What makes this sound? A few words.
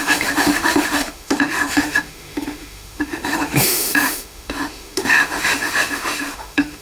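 frying pan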